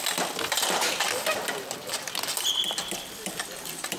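Hardcourt bike polo play: a dense run of sharp knocks and clacks from mallets striking the ball, each other and the rink's side boards as players jostle. A brief high squeal comes about halfway through.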